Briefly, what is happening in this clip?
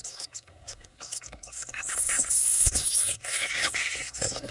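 Hoopoe chicks in a nest box giving loud, shrill hissing calls mixed with clicking scuffles.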